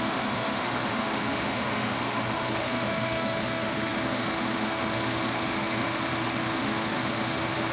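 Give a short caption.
Vacuum running steadily, its hose nozzle sucking honeybees off the comb.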